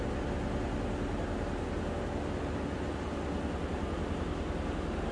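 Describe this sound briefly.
Barcelona Metro Line 3 train moving along the platform in an underground station: a steady rumble of wheels and running gear with a faint hum.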